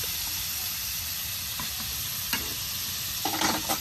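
Food sizzling in a frying pan, a steady hiss, with a sharp click about two seconds in and a cluster of stirring clicks near the end.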